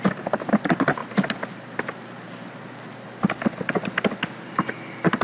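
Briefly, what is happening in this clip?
Typing on a computer keyboard: three runs of quick key clicks with short pauses between them.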